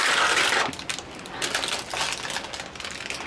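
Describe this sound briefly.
Tissue paper rustling and crinkling as it is lifted out of a cardboard box.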